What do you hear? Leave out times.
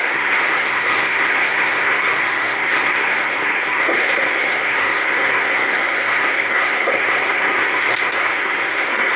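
Tractor running under load while pulling a Degelman Pro-Till disc, heard from inside the cab: a steady drone with a thin high whine, and now and then a short click or knock.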